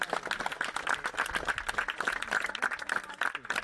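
Crowd of spectators applauding, many hands clapping at once.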